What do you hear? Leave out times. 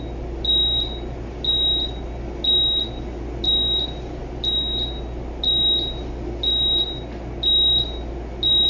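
Steam ironing press beeping.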